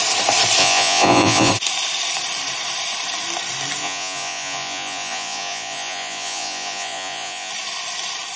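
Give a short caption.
Minced beef and onion sizzling in a stainless steel pot while a wooden spoon stirs and scrapes against the pot's bottom and sides.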